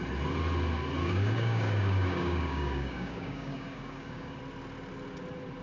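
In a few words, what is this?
car engine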